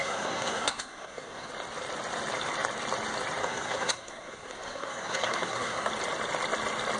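Tomato and yogurt masala sizzling and bubbling in oil in a pot as fish steaks are laid on top, with a few sharp clicks.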